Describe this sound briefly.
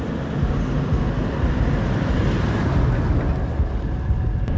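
Toyota Land Cruiser 79 series driving past.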